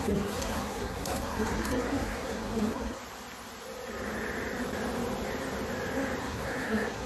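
Swarm of honey bees buzzing around an opened hive, a steady hum that dips briefly a few seconds in. A short knock comes near the start.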